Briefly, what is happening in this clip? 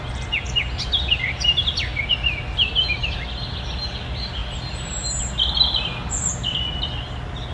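Small songbirds chirping and twittering in many quick, high calls, in clusters that come and go, over a steady low background rumble.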